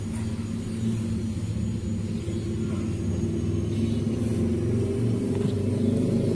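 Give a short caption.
Steady low engine rumble running throughout, with no clear revving.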